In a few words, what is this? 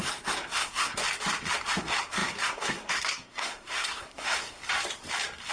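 deflection yoke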